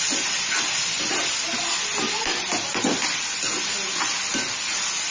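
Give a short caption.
Chopped onions and tomatoes sizzling in oil in a pan, with a spatula scraping and clicking against the pan as they are stirred.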